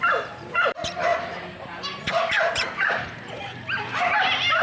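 An Alaskan malamute calling in short, high notes that rise and fall in pitch, several a second. A quick run of three sharp clicks comes a little over two seconds in.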